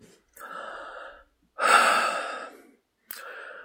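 A man breathing audibly in a pause in his speech: a faint breath about half a second in, a longer and louder sigh-like breath around two seconds in, and another faint breath with a small mouth click near the end.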